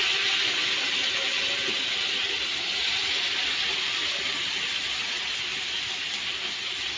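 Marinated chicken skewers sizzling in melted butter on a hot tawa, a steady frying hiss that slowly grows quieter.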